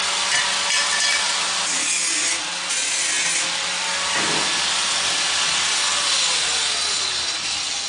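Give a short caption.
Angle grinder with a cut-off disc running and cutting through a thin sheet-metal shelf: a steady motor whine under a hiss of metal being cut, with a few brief breaks.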